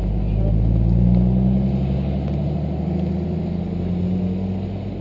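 A motor vehicle's engine running close by on the road, a steady low hum that swells about a second in and fades away near the end, as a car going slowly past.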